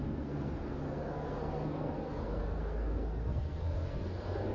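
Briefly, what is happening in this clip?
Emergency vehicle siren passing: a wail sweeping up and down.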